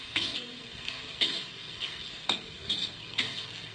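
Thin strips of beef with garlic sizzling in oil in a wok while a metal spatula stirs them, scraping and knocking against the pan about five times.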